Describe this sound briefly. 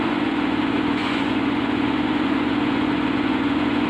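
New Holland 3037 NX tractor's three-cylinder diesel engine running, its speed stepping up and down several times as it works a hitched trailer through mud.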